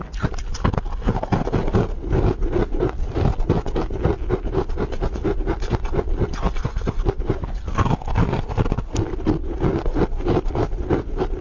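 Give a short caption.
A person chewing crisp, flaky pastry close to a clip-on microphone: a dense, continuous run of small crunches and crackles.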